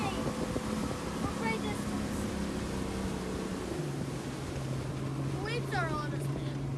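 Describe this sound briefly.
Motorboat engine running underway, with wind buffeting the microphone and water rushing past the hull.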